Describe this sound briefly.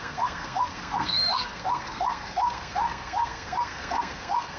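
Female white-breasted waterhen calling.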